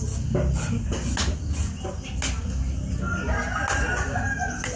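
Four sharp, separate hand claps about a second apart. A rooster crows faintly in the background about three seconds in.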